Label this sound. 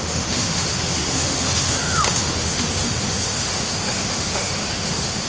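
ambience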